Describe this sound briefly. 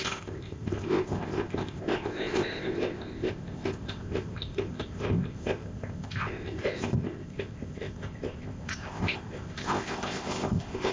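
Close-miked eating sounds: a spoon clicking and scraping in a takeout bowl amid chewing.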